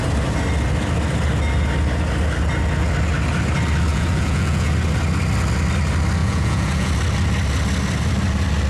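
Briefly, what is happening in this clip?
CSX freight train's diesel locomotive air horns sounding a multi-note chord.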